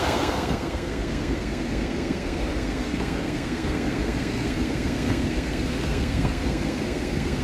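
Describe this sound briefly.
Loud, steady rush of a 144-metre waterfall and the rocky river below it.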